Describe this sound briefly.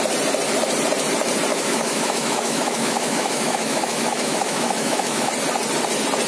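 Komori Lithrone 426 four-colour sheetfed offset printing press running, a loud, steady mechanical clatter with a regular beat as its rollers turn.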